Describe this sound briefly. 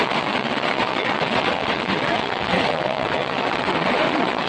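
Steady wash of small waves breaking on a sandy beach, with falling rain.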